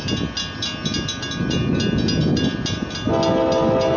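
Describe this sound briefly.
Locomotive air horn of an F40PH diesel sounding a series of blasts for the crossing, mostly long with one short, over the rapid clanging of WRRS mechanical crossing bells.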